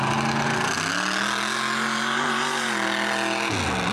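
Mega mud truck's engine revving hard, held high for a couple of seconds, then dropping and being blipped up and down quickly near the end.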